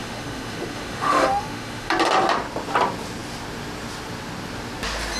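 Restaurant room noise: a steady low hum, with a few short louder sounds between about one and two and a half seconds in. Faint high steady tones come in over the last second and a half.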